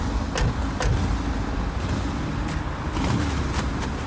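Low steady rumble of a vehicle engine running, with two sharp knocks about a second in and another just before the end.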